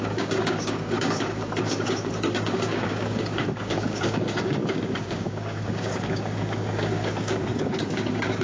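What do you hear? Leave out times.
CAT 312 excavator's diesel engine running steadily, with a dense, rapid mechanical clatter over it.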